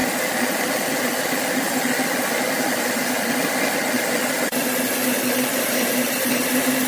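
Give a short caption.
Sawmill machinery running with a steady, unchanging hum.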